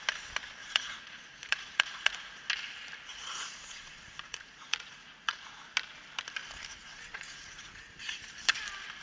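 Hockey sticks clacking against the puck and the ice in a dozen or so sharp, irregular clicks, over the scrape of skate blades on the ice.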